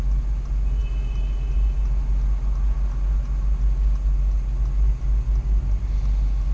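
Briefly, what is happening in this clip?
Car driving, heard through a dashcam: a steady low rumble of road and engine noise.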